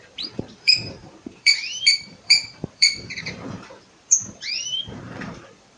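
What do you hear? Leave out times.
Small caged finches calling.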